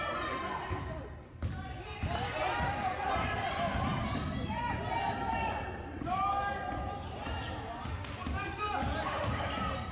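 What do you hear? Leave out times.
Basketball game in a school gym: a ball bouncing on the hardwood court among many voices of players, coaches and spectators calling and talking, all echoing in the large hall.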